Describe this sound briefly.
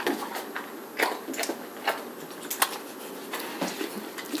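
Golden retriever chewing a dog biscuit treat: irregular sharp crunches with short pauses between them.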